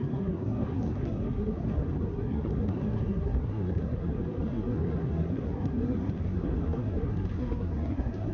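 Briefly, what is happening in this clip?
Airbus A319 jet engines heard from inside the cabin, spooling up to takeoff power.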